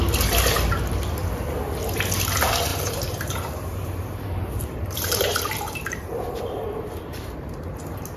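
Water dripping and splashing in scattered drops from a wet cleaning cloth as it is wrung out and handled, getting quieter toward the end.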